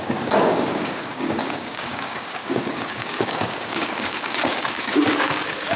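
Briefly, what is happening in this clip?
Hoofbeats of a ridden horse moving over the sand footing of an indoor arena.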